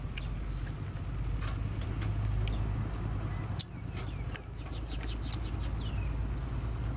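Scattered sharp clicks and smacks from eating grilled snails, picking the meat from the shells, over a steady low rumble.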